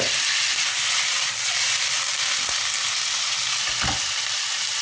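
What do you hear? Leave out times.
Strips of bavette steak sizzling in hot vegetable oil in a non-stick frying pan, loudest just as the raw meat goes in and easing off a little after. A few short knocks as the meat is stirred around the pan.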